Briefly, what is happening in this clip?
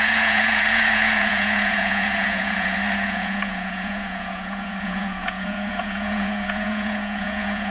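Case CVX 1195 tractor's diesel engine running as the tractor drives along a road.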